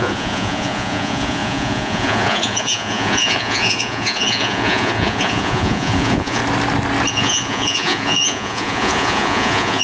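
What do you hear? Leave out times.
Yanmar 3TNV88 three-cylinder diesel of a New Holland E355R compact excavator running steadily as the machine travels on rubber tracks over gravel.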